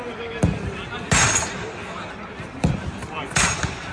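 Footballs being kicked hard in a shooting drill: four sharp thuds, the loudest about a second in, each with a short echo.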